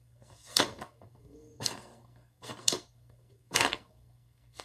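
Toy train engine and tender clacking along toy track as it is pushed by hand: a series of sharp clicks and knocks, about one a second.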